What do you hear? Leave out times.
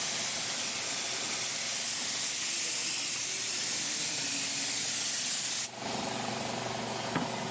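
Tornador compressed-air cleaning gun hissing steadily as it sprays cleaner over the engine bay.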